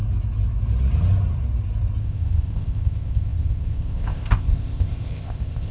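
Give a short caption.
1972 De Tomaso Pantera's 351 Cleveland V8 idling steadily, warming up after a cold start.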